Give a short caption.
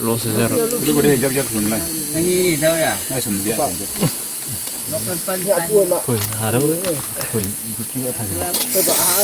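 People talking throughout, over a steady faint high hiss.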